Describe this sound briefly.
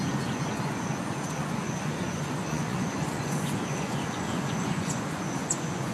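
An insect trilling: a steady, high, finely pulsing note over a faint low background rumble, with a few faint clicks.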